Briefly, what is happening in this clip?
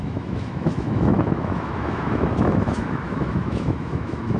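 Long freight train of covered hopper wagons rolling past, its wheels clattering over rail joints with irregular sharp clanks over a steady rumble.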